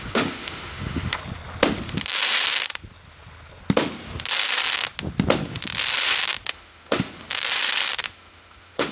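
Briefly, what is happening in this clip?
Multi-shot consumer firework cake (Goblin JFC2) firing.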